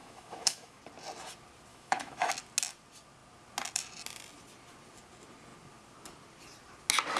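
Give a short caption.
Small metal-on-plastic clicks and taps from a number 0 Phillips screwdriver and tiny screws on a plastic clock case as the screws are backed out and handled.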